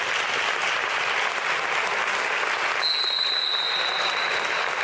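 Audience applauding steadily. About three seconds in, a long, high whistle sounds for nearly two seconds.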